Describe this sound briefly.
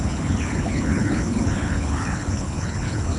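Outdoor scrubland ambience.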